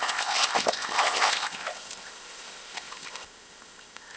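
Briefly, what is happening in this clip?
Hands splashing and swishing in shallow muddy water, washing a banded water snake and pieces of meat. The splashing comes in irregular bouts.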